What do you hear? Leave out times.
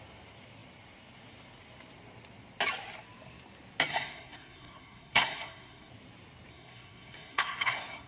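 A metal ladle scraping and knocking against a steel wok as vegetables are stir-fried.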